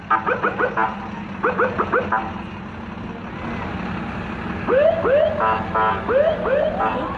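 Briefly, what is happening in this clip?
Emergency-vehicle siren sounding short rising whoops in bursts.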